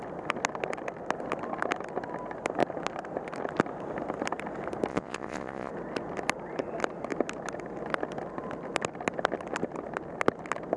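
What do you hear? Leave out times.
Heavy rain: raindrops striking the camera's housing as many sharp, irregular ticks over a steady hiss of downpour and traffic on the wet road.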